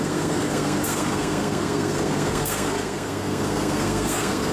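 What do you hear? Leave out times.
Wood powder milling machine and its blower fan running steadily.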